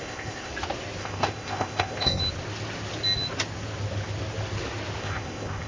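Towboat's engine running steadily under way while towing, with water and wind noise over it. A few sharp clicks and two short high beeps come in the first half.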